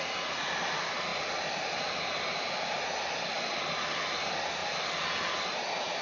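Electric heat gun running with a steady, even hiss of blown air while it melts a beeswax, boiled linseed oil and turpentine paste into duck canvas.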